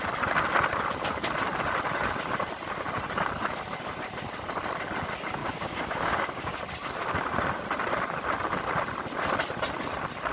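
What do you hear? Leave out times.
Indian Railways EMU local train running along the track, heard from the side of the moving coach: a steady rush and rattle of wheels on rail.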